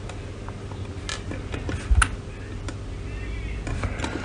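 A few faint computer mouse and keyboard clicks, the sharpest about two seconds in and a small cluster near the end, over a low steady room hum.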